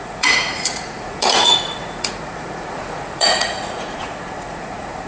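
Metal serving utensils clinking against ceramic plates and a serving dish: a handful of sharp clinks, some with a brief ring, the loudest about a half, one and a half and three and a half seconds in.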